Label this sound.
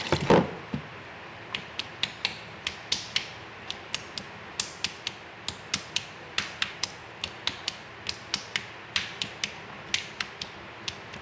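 shower sprayer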